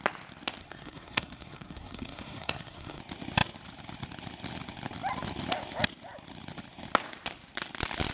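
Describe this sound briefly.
A TNT Oblivion consumer fireworks fountain firing.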